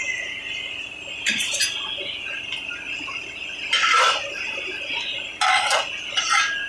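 Metal spatula and silicone spatula scraping and clinking against a blackened wok while a folded omelette is pushed and lifted, in a few short clatters, the loudest about three and a half and five and a half seconds in. A faint steady high-pitched hum runs underneath.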